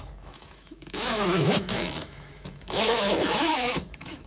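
Zipper on the mesh door of a soft-sided fabric dog crate (Maelson soft kennel) being pulled open in two long strokes, each about a second.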